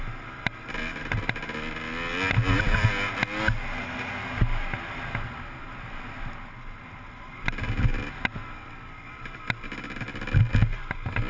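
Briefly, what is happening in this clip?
Dirt bike engine revving up and dropping off again and again through gear changes and throttle chops while riding a motocross track, heard through a helmet-mounted camera with rushing wind noise. A few sharp knocks from the ride cut through.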